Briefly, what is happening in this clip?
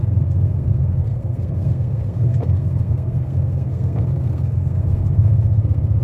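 Truck's diesel engine running at low speed, a steady low drone.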